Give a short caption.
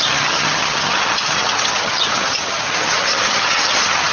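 Steady rain falling, an even hiss with occasional sharp taps.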